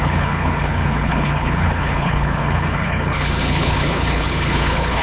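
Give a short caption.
Ventrac compact tractor engine running steadily under load, with its Tough Cut mower deck spinning as it cuts through tall, overgrown grass and weeds.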